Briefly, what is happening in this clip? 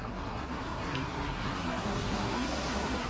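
Busy city street traffic: a steady rumble of car engines and tyre noise, with vehicles swelling louder as they pass.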